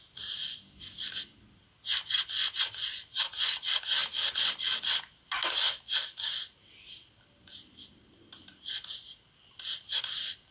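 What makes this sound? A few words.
laptop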